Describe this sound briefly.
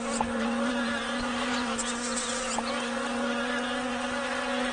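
Steady buzzing drone of a flying fly, one constant hum throughout.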